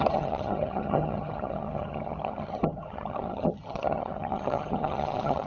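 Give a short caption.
Sea water rushing and splashing along the hull of a Stealth 475 fishing ski being paddled downwind through chop, with many short sharp splashes and knocks.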